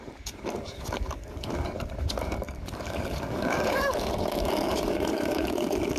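Skateboard wheels rolling over rough asphalt, a grinding rumble that builds from about half a second in and dies away near the end, with scattered clicks. A brief vocal sound about three and a half seconds in.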